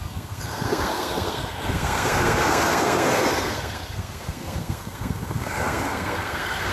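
Small sea waves breaking and washing up on the shore, the wash swelling about one and a half to two and a half seconds in and again near the end. Wind rumbles on the microphone underneath.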